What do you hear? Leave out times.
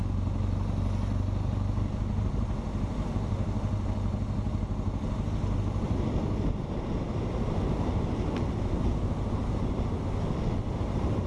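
BMW R1200 GS Adventure's flat-twin boxer engine running steadily as the motorcycle rides along.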